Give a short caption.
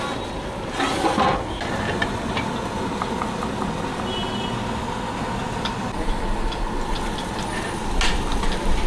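Metal utensils knocking and clinking against aluminium cooking pots, over a low traffic rumble.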